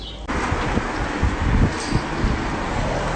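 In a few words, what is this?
street ambience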